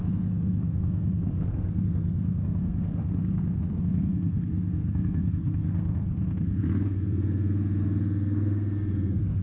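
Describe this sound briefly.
Indian motorcycle's V-twin engine running steadily while being ridden.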